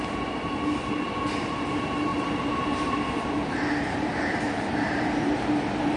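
Chennai Metro electric train drawing into the station: a steady electric whine over running noise, growing gradually louder as it comes along the platform.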